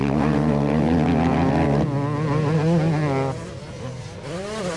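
250cc motocross bike engines revving hard, pitch rising and falling with the throttle as the bikes run the track, then quieter from about three and a half seconds in as they move away.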